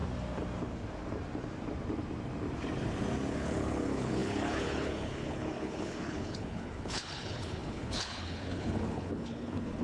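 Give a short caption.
KiHa 47 diesel railcar running along the track: the steady low drone of its diesel engine mixed with the rumble of wheels on rail.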